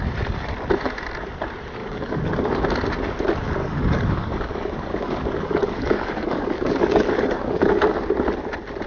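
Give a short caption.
Mountain bike riding fast down a rocky gravel trail: tyres crunching and rumbling over loose stones, with rattles and knocks from the bike, and wind rushing over the microphone.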